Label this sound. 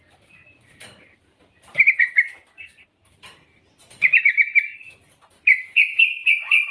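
bulbul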